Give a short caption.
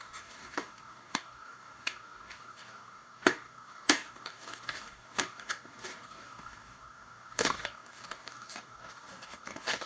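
Paperboard sleeve and plastic noodle bowl being handled.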